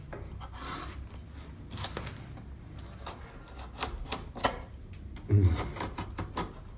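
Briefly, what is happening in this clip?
Hand carving knife paring shavings from a wooden marionette body: irregular short scrapes and snicks of the blade cutting through the wood.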